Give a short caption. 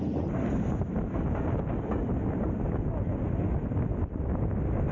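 Loud, steady rumble and rush of a moving train heard from an open carriage door, with a freight train of tank wagons passing on the next track and wind on the microphone. Voices can be heard over it.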